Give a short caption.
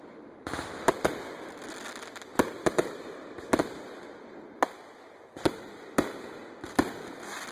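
Fireworks display.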